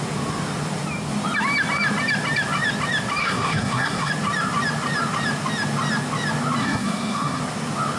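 A flock of birds calling: a rapid, overlapping run of short honking calls starts about one and a half seconds in and dies away near the end, over a faint steady low hum.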